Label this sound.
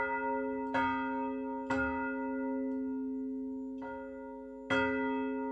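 church bell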